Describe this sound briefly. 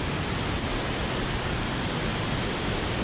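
Water rushing down a small rocky waterfall, a steady noise.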